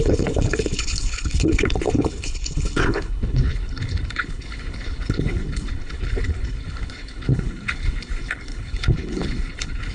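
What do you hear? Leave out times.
Muffled water sloshing and gurgling around a swimming spearfisher, with scattered knocks and bumps.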